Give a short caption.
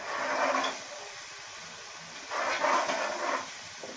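Ginger-garlic paste sizzling in hot oil with fried onions in an aluminium pot, stirred with a metal slotted spoon. The steady sizzle is broken by repeated louder bouts of stirring and scraping against the pot.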